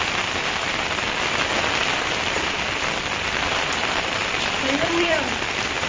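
Steady rain falling on a wet concrete rooftop.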